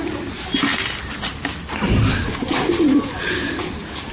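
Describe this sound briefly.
Domestic pigeons cooing over and over in low, warbling calls.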